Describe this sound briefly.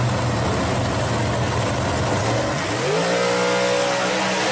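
Drag-racing V8 engines of a first-generation Camaro drag car and the car beside it, idling with a heavy, rough rumble at the starting line.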